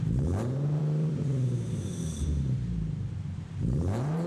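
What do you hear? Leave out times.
Nissan 370Z's 3.7-litre V6 through Fast Intentions resonated test pipes and catback exhaust.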